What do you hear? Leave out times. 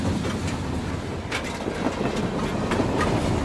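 Model freight train running on a model railway layout, its wagon wheels clicking over the track in a continuous clickety-clack.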